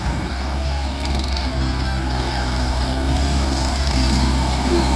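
Diesel tractor engine running steadily under load as a tractor hauls a loaded trailer of earth, growing a little louder near the end as it comes close.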